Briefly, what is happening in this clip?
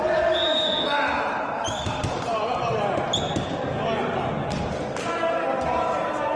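Volleyball rally in an echoing sports hall: sharp smacks of the ball being struck, with short high squeaks of sneakers on the court floor, and players shouting to each other throughout.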